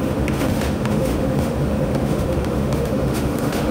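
A Fisher Bullet Space Pen with a Zebra G-301 gel refill writing on a paper pad: faint, light scratches and ticks as the tip strokes and lifts, over a faint steady hum.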